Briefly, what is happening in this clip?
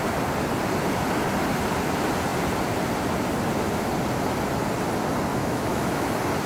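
Ocean surf washing over a rocky shore, a steady, even rush of noise with no separate wave crashes standing out.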